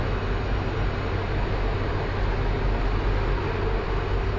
台北市中山區晴光里 - Construction site sounds
Construction site sounds, Traffic Sound, Motorcycle Sound, Pedestrian, Clammy cloudy, Binaural recordings, Zoom H4n+ Soundman OKM II
Taipei City, Taiwan